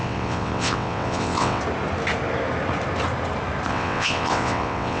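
Tennis ball being hit with a racket and bouncing on a hard court: a sharp pop about one and a half seconds in, and two more close together near the end, with a few fainter taps between.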